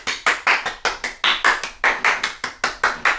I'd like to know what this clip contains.
Sound effects > Human sounds and actions
Applause walking around room 3
Applaud, Applauding, Applause, AV2, clapping, FR-AV2, individual, indoor, NT5, person, Rode, solo, Solo-crowd, Tascam, XY